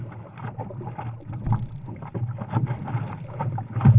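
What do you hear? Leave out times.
Water sloshing and splashing against a stand-up paddleboard.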